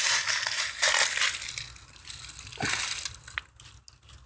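Loud, close rustling and crunching as hands move a cloth-wrapped kitten's body among dry twigs. The noise is strongest about a second in, flares again near three seconds, then dies away.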